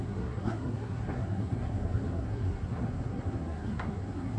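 Steady low machinery hum with a few faint light clicks, one of them about four seconds in.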